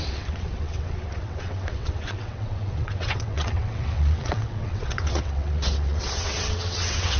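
Scattered light clicks and scuffs of boots, rope and platform as a person shifts his weight on a rope-tethered tree saddle platform and steps down off it, over a low steady rumble. A rustling hiss comes in for the last two seconds.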